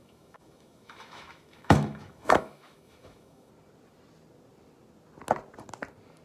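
Knocks and thumps of a phone camera being handled and moved: two sharp knocks about two seconds in, the first the loudest, then a cluster of three or four lighter knocks near the end.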